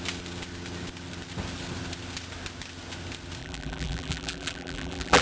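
Burning pickup truck crackling and popping over a steady low hum, then a single sharp, loud bang near the end as a tyre bursts in the fire.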